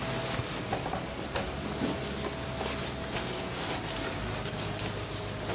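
Fabric rustling and rubbing as a sewn, batting-lined cloth basket is turned right side out by hand, with a few soft clicks.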